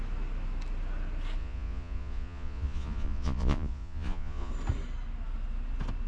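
Carpeted boot floor cover of a car being handled and lifted: a few short knocks and rustles, the loudest about three and a half seconds in, over a steady low rumble.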